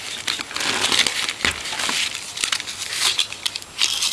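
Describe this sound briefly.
Plastic pry tool working around the seams of an HTC 8525 phone's housing: scratchy scraping and creaking of the casing, broken by a string of sharp clicks and snaps as the parts are levered apart.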